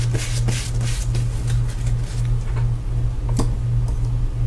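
Crumpled paper towel rustling in quick strokes for the first couple of seconds as hands are wiped, then a single small click about three and a half seconds in. A steady low hum runs underneath.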